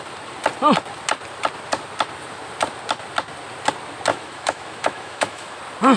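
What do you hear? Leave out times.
Machete chopping and shaving a bamboo stalk to a point against a log.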